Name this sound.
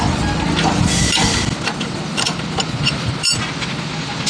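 wheel nuts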